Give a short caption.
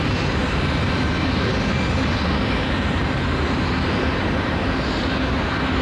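A passing train's steady rumble and rail noise, with a swelling hiss of wheels that fades out.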